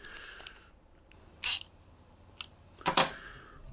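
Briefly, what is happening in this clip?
Small socket ratchet and metal parts clicking and clinking as the little nuts on a diesel fuel shutoff solenoid are turned by hand: a scattering of short, sharp clicks.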